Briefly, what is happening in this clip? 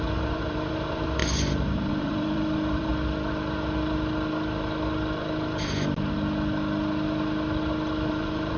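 Vacuum pump of a DIY desoldering rig running with a steady hum.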